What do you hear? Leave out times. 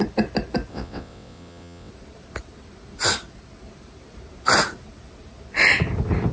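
A person's quiet, breathy laughter: a few short runs of rapid laugh pulses with single sharp breaths between them.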